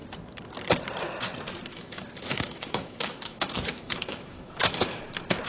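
Poker chips being handled at the table: irregular light clicks and clacks, several a second.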